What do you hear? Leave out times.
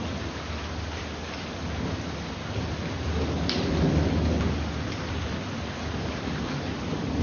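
Rain falling steadily on a calm lake surface, a continuous patter of drops on water. A few low rumbles swell up and fade.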